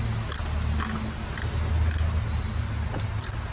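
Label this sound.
insect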